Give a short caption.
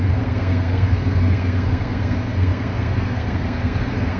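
A steady low hum throughout.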